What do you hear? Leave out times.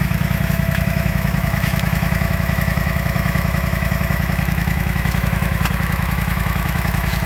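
Canycom SC75 tracked concrete buggy's engine idling steadily, heard up close.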